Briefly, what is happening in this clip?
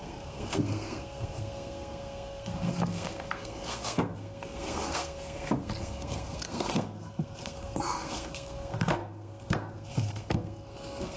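Rubber fuel-pump parts, lubricated with Vaseline, being worked together by gloved hands: rubbing and many short clicks and knocks of small parts being handled and pressed into place, over a steady low hum.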